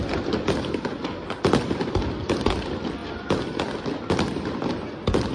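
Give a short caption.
Fireworks going off.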